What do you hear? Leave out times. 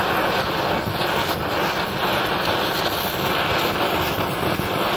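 Gas welding torch flame hissing steadily while it heats a cast iron grate for brazing repair.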